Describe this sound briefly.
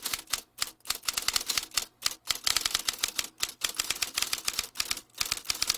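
Typewriter keys clacking in quick runs as on-screen text is typed out letter by letter, opening with a short ring.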